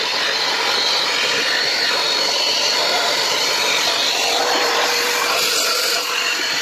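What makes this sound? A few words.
vacuum cleaner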